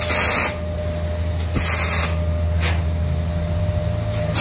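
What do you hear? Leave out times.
A MIG welder laying six short tack welds on sheet-steel panels.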